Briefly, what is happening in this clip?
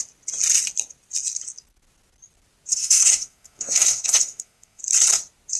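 A small mammal digging through dry leaf litter at a buried acorn cache: a quick series of short rustling, crackling bursts.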